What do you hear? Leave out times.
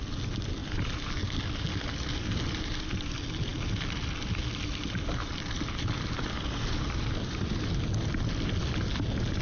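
Wind buffeting the microphone over the crunch and rattle of a mountain bike's wide, knobby tyres rolling fast on a gravel dirt trail.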